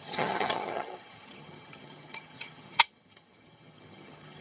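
Black plastic waste-pipe fittings being picked up off a table and handled: a brief scraping rustle near the start, a few light clicks, then one sharp click about three seconds in.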